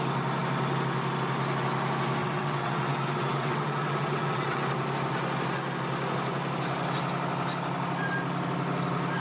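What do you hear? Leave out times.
John Deere 4020 tractor's six-cylinder engine running steadily under load while pulling a row-crop planter, heard from the cab.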